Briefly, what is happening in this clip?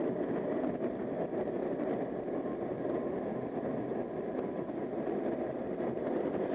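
NYC Subway R32 car running at speed through a tunnel, heard from inside at the front: a loud, steady rumble of steel wheels on the rails that stays even throughout.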